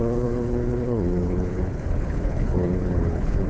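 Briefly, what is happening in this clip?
Steady rumble of a motor scooter ride on a wet road: wind on the microphone, engine and tyres.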